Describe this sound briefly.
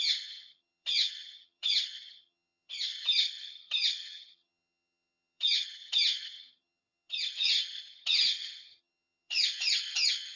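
Green ringneck parrot (rose-ringed parakeet) calling.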